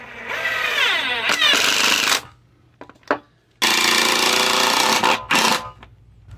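Yellow cordless drill driving wood screws through a wooden block into a 2x4: two long runs of the motor, the first climbing in pitch as it speeds up, then a short final burst as a screw seats.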